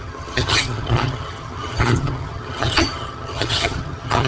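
Kitchen knife cutting raw magpie goose meat into cubes on a cutting board: a series of irregular knocks as the blade goes through the meat and strikes the board, about one or two a second.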